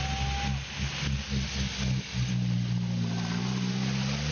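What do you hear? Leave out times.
Off-road 4x4 engines revving hard while driving through a mud pit, the engine pitch rising and falling again and again as the throttle is worked, over a steady hiss of spray and noise.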